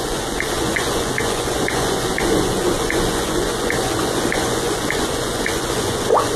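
Typing on a Samsung Galaxy S5's touchscreen keyboard: about ten faint ticks at uneven, roughly half-second spacing as the keys are tapped, followed by a brief rising squeak near the end.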